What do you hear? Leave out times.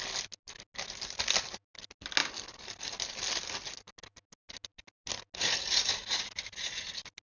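Clear plastic kit bag crinkling on and off as the plastic model kit's parts trees are handled and pulled out of it.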